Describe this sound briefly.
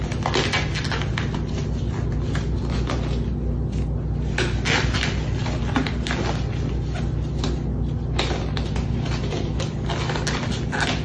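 Disposable exam gloves being pulled onto the hands: scattered light rustles and small snaps of the thin glove material. A steady low hum runs underneath.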